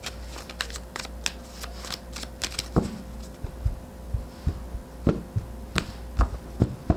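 A deck of tarot cards being shuffled by hand and cut into piles on a cloth-covered table: irregular soft riffling clicks and taps, with sharper snaps of the cards in the second half.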